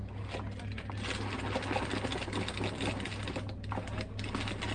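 A small upturned bowl swirled quickly around a soft, freshly baked cookie on a parchment-lined metal baking tray, rattling and scraping against the paper and the tray in a fast, steady chatter of small clicks. This is rounding off the cookie's edges.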